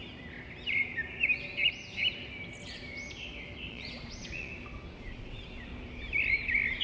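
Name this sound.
bird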